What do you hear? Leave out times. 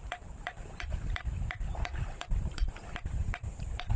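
A bolo knife's steel blade chopping at an oyster-encrusted rock to chip the oysters off.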